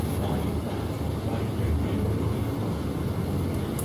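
Steady rumble and hiss of a city bus's engine and running noise, heard from inside the bus.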